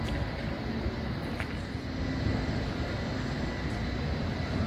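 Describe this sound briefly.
Steady low rumble of a tour bus driving, engine and road noise heard from on board.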